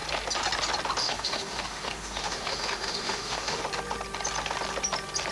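Horse-drawn wheeled wooden plough working through soil: a dense, irregular clatter and crunching over a steady low hum.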